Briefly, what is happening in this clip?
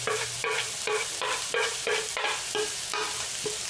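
Sliced onion and garlic sizzling in oil in a nonstick frying pan.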